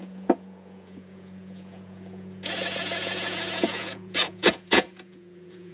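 A cordless drill-driver runs in one burst of about a second and a half, about two seconds in, followed by three sharp knocks. A steady low hum runs underneath.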